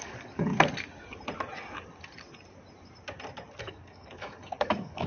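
Scattered small clicks and knocks of a man getting into a car's driver's seat with the door open, with one louder knock about half a second in.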